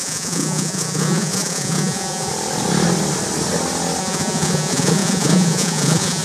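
Dirt motorcycle engine running under throttle as the bike rides up through a shallow stream, growing louder as it comes closer, over the steady rush of flowing water. Water splashes off the wheels as the bike ploughs through the deeper water.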